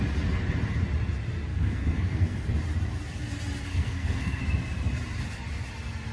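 Busan Metro Line 1 electric train with PMSM-VVVF propulsion slowing into a station: thin electric motor whines falling in pitch over a heavy low rumble of steel wheels on rail.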